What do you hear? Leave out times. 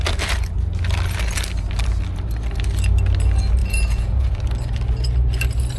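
Metal brake parts and tools clinking and jangling as they are handled.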